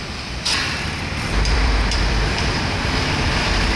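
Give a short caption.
Tram running on street tracks, heard from on board.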